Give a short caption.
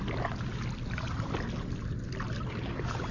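Water lapping and sloshing against a small wooden boat over a steady low rumble.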